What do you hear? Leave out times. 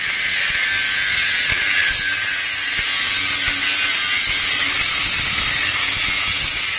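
Angle grinder with a thin cutting disc cutting a slot into a thick steel bar: a steady high whine over harsh grinding noise.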